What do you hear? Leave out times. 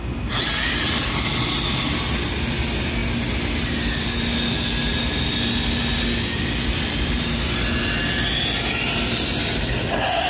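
Traxxas TRX-4 Sport RC crawler driving on concrete, its electric motor and drivetrain whining and rising and falling in pitch with the throttle.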